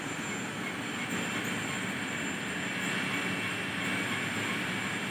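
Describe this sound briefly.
Belt conveyor running: a steady, loud mechanical rumble from the moving belt and its machinery, with a thin steady whine over it.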